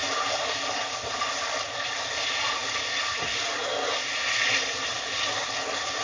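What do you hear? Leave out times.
Garden hose spray nozzle spraying a steady hissing jet of water onto raw pig intestines to rinse them.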